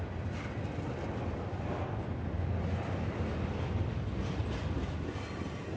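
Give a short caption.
Canadian Pacific double-stack intermodal freight train's well cars rolling past, their wheels rumbling and clacking over the rail joints.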